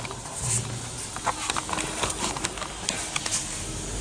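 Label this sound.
clicks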